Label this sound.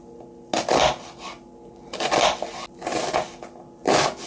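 knife chopping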